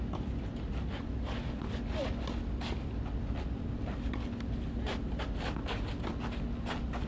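Tennis balls being struck by rackets and bouncing on the court during a rally: a series of short, sharp knocks at irregular intervals.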